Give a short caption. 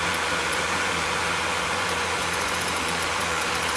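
A steady machine hum with a constant low drone and a few fixed higher tones, unchanging throughout.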